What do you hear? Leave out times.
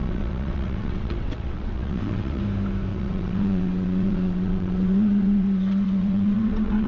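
Lotus Exige 350 Sport's supercharged 3.5-litre V6 under hard track driving, heard from inside the cabin. The engine note climbs under acceleration, drops back at gear changes and braking, and climbs again, over and over through the lap.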